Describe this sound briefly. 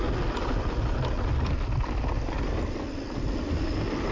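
Wind buffeting a GoPro action camera's microphone, over the rumble and rattle of a mountain bike's tyres and frame running down a rough dirt trail, with scattered short knocks from bumps.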